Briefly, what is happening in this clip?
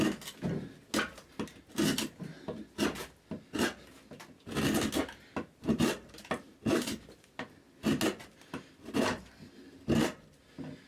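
Gouge cutting into a spruce cello top while roughing out the arching.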